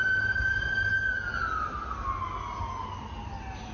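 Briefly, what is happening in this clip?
A siren wailing, its pitch rising quickly, holding.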